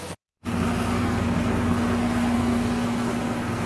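City transit bus idling at the stop: a steady engine hum with one strong held low tone that does not change. It starts after a short silent break just under a second in; before the break, a brief rush of running water from a small waterfall.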